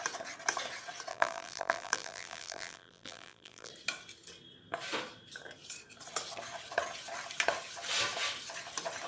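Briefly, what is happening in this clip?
A spoon stirring thick semolina cake batter in a stainless steel bowl, scraping and clinking against the metal sides in an uneven rhythm, with a couple of brief pauses. The batter is being stirred to work out the lumps.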